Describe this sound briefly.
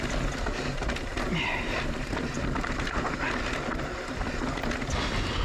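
Mondraker Crafty Carbon R electric mountain bike ridden down a dirt trail.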